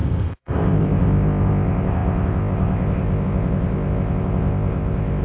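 Fishing boat's engine running steadily: a loud, low drone heard from the deck. It cuts out for a split second about half a second in.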